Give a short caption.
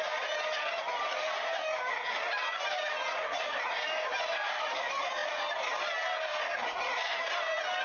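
A large flock of Black Jersey Giant chickens clucking and calling over one another in a steady, dense din.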